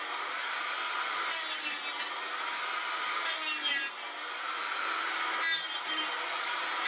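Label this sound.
power planer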